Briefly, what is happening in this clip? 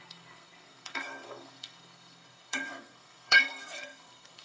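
Cabbage-onion bondas deep-frying in hot oil with a steady sizzle, while a perforated steel ladle stirs and turns them.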